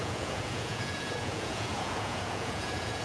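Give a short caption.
Fish-processing machine and its conveyor running, a steady mechanical clatter and hiss at an even level.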